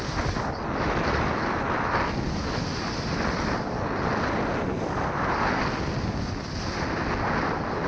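Wind buffeting a GoPro's microphone during a fast ski descent, a dense low rumble, mixed with the rasp of K2 skis on firm, tracked snow that swells and eases with each turn.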